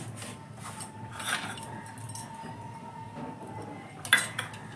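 Metal kitchen utensils clinking: a ladle against a large metal cooking pot and small steel bowls being handled, with a sharp clink about four seconds in.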